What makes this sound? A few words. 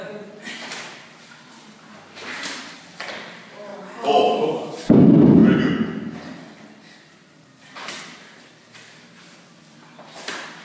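atlas stone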